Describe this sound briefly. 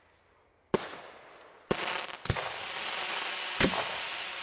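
Aerial firework shells fired from mortar tubes.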